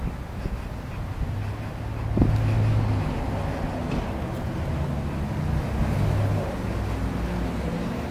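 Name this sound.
wind noise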